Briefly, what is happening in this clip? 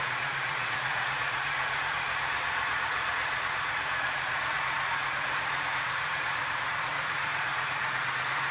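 2012 Triumph Thunderbird Storm's parallel-twin engine.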